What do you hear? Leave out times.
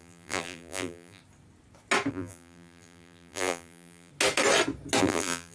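A cooking utensil knocking and scraping against a pan as chicken pieces are stirred and turned over.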